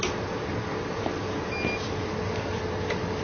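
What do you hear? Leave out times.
UPS running on battery and sounding its power-failure alarm.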